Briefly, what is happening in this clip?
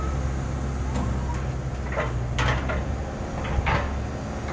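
Case N Series backhoe loader's diesel engine running steadily under load while the backhoe digs, with scattered short knocks and scrapes from the bucket working through soil and stones.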